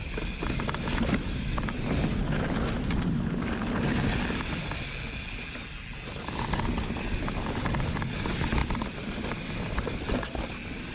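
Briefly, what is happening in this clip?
Mountain bike ridden on a dirt trail: tyre noise with frequent rattles and clatter from the bike over bumps, and wind rumbling on the microphone.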